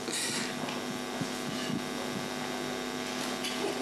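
Steady electrical mains hum, a buzz of several even tones, with a brief hiss about half a second in.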